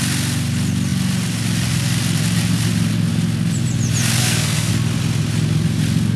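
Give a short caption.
Small songbird chirping.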